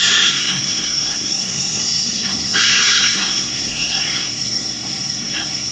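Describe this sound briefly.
Outdoor ambience.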